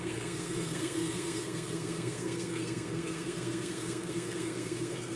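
GE GTW330ASK4WW top-load washing machine filling at the start of a cycle: water spraying into the drum, steady and even, with a low hum underneath.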